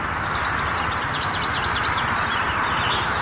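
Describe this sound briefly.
Small birds chirping and singing over a steady outdoor background hiss.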